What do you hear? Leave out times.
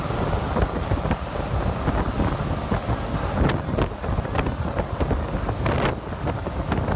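Motorboat engine running steadily at towing speed, under heavy wind noise on the microphone and the rush of the churning wake, with a few brief clicks.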